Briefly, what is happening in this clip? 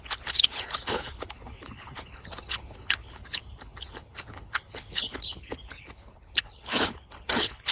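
A person slurping potato noodles from a bowl of soup and chewing, with many short mouth clicks.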